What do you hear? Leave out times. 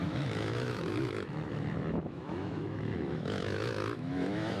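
Several motocross bikes racing on a dirt track, engines revving up and down through a bend and a climb.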